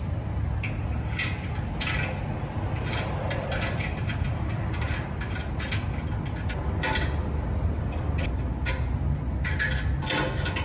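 Scattered small metal clicks and clinks of a compression fitting being handled and fastened onto a fuel tank's vent tube, thickest about a second in and again around nine to ten seconds in, over a steady low rumble.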